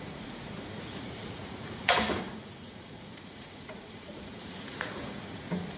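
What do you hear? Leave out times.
Chopped onion and ginger sizzling in oil in a non-stick frying pan.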